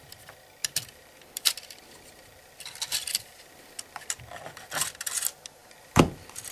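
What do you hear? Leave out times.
Scattered clicks, taps and short rattles of hands handling a small DC motor in a 3D-printed plastic gearbox.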